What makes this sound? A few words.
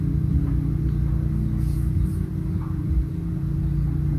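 rooster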